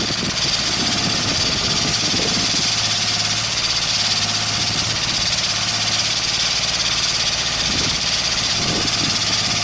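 Ditch Witch RT40 ride-on trencher's engine running steadily at an even speed, with a constant low hum.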